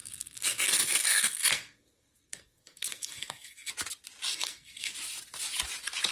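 Cardboard packaging of a new Kindle Paperwhite being torn open and handled: tearing and scraping rustles mixed with sharp clicks, broken by a moment of complete silence about one and a half seconds in.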